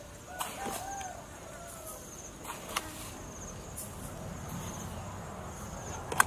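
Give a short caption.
A thin, high insect drone comes and goes in the background while a spoon and plastic containers clink and scrape as seasoning is added to a salad bowl.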